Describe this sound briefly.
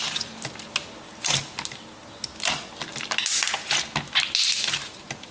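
Thick, glossy slime squished and pressed by hand, giving irregular clusters of sharp pops and crackles.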